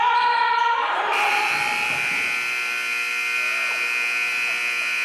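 Gym scoreboard buzzer sounding one long, steady blast of about four seconds, starting a second in and cutting off near the end: the game clock has run out, ending the period.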